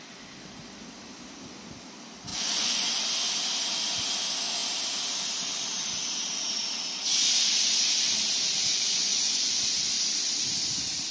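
Steady hiss of air venting from a regional train standing at the platform. It starts suddenly about two and a half seconds in and gets louder again about seven seconds in.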